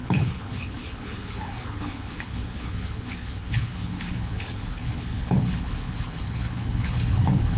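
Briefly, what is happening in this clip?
Wooden rolling pin rolling out paratha dough on a floured board: soft rubbing strokes, with a few light knocks of the pin.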